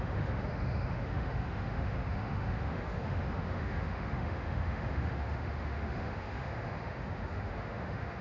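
Road traffic noise: a steady rumble of passing cars that eases off a little in the second half.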